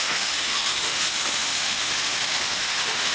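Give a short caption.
A long freight train of open-top coal wagons rolling past close by with a steady rolling noise, the wheels clicking over the rail joints.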